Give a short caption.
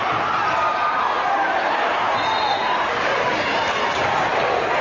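Basketball game in a gym: steady crowd noise of many voices talking and shouting, with a basketball dribbled on the hardwood court.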